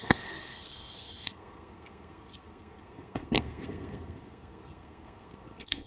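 Camcorder zoom motor whining at one steady high pitch for about the first one and a half seconds while the lens zooms in. Then only faint handling noise, with a single light click about three and a half seconds in.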